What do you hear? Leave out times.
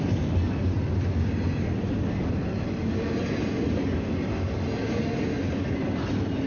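Double-stack container train cars rolling past with loud wheel clatter.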